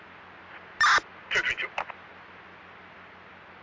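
Police radio scanner traffic: a steady hiss of radio static with a low hum beneath, a loud short burst of noise about a second in, then a voice briefly calling a unit number.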